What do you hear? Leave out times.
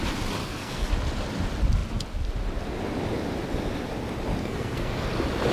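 Sea waves washing against a rocky shoreline, swelling and fading in several long surges.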